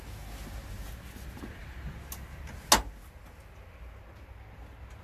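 A single sharp knock about three seconds in, with a few lighter clicks around it, from a man shifting in the driver's seat of a small van. A steady low rumble runs underneath.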